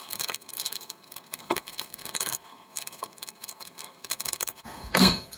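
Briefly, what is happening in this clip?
A T6 Torx precision screwdriver clicking and scraping as it backs small screws out of a Google Nest Mini's plastic housing, with light plastic ticks as the parts are handled.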